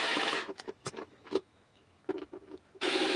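Cordless screwdriver running in two short rasping bursts, about half a second each, near the start and about three seconds in, backing screws out of a stereo's sheet-metal casing. Light clicks and handling noises come between the bursts.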